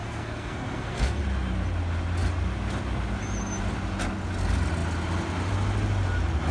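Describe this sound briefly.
Caterpillar 336E hydraulic excavator's diesel engine running under load as it swings and dumps bucketfuls of gravel, with the gravel pouring and clattering.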